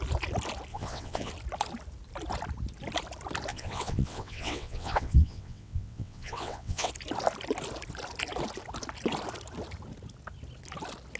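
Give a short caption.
Kayak paddle strokes in calm lake water: the blades dipping, splashing and dripping in an uneven rhythm, with brief pauses between runs of strokes. A few sharp knocks stand out.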